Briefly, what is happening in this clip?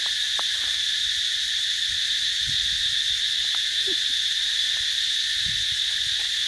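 Steady, continuous high-pitched drone of an insect chorus, unchanging throughout, with a few faint rustles underneath.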